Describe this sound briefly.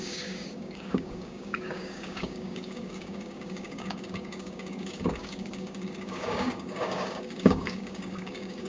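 Wooden spoon stirring noodle soup in a stainless steel pot, with soft sloshing and a few sharp knocks of the spoon against the pot.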